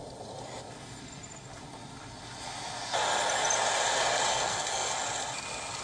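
Tracked military vehicles (tanks and armoured carriers) driving, a steady noise of engines and tracks that gets louder about two and a half seconds in.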